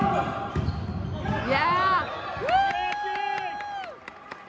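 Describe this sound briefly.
Volleyball being played in a reverberant gymnasium: sharp ball hits and bounces over steady crowd and player voices.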